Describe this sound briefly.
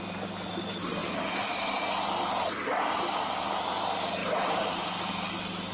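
Stainless-steel colloid mill running steadily: a motor hum under a broad grinding hiss as wet grain is fed through it.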